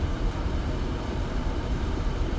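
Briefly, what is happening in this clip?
Steady low background rumble of room noise, with a faint hiss above it, unchanging throughout.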